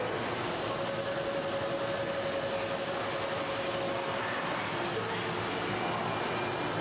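Hydraulic press brake running with a steady, loud whir and hiss. A faint held tone sounds through the middle.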